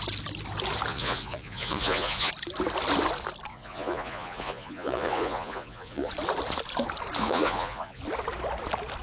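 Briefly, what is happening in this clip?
Kayak paddle strokes in the water.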